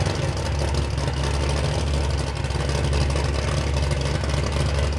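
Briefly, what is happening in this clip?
Katech-built 700 hp 427 LT V8 in a Corvette Grand Sport idling steadily through ARH mid-length headers and a quad-tip exhaust.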